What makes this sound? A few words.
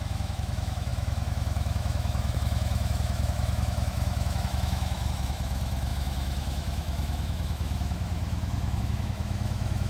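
motorcycle engine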